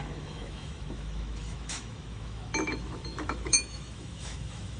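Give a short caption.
Handling clatter from a demolition hammer and its steel chisel bits in a hard plastic carry case.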